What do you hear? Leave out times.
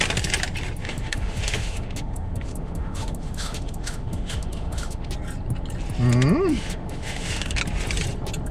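A person chewing thin fries inside a car.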